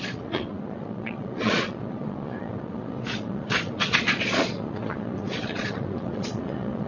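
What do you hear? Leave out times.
A kitchen knife cutting chunks off a hand-held piece of peeled pineapple.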